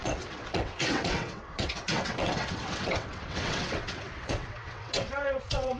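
About ten sharp, irregular knocks, like hard strikes on wood or masonry during building work on a block-walled house. In the last second a voice rises and falls.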